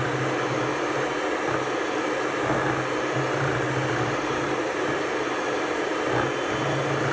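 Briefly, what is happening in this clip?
Handheld electric mixer running steadily, its twin beaters whipping instant coffee and hot water into a thick dalgona foam in a ceramic bowl.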